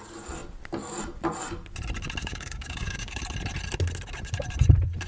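A hand edge tool shaving wood in light strokes along the edge of a wooden chair back splat, cutting a roundover: a rough scraping rasp, with one long stroke from about one and a half seconds in and a short knock near the end.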